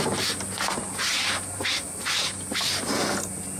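Leather dye being rubbed onto a leather belt with an applicator: a series of short rubbing swishes, with a couple of light clicks between them.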